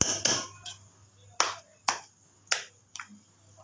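Metal spoon knocking and scraping against a metal pan while stirring thick sticky rice. It starts with a quick run of knocks, then single knocks every half second or so, stopping about three seconds in.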